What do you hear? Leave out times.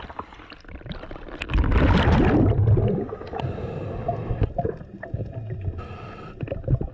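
Underwater sound picked up by a camera in the sea.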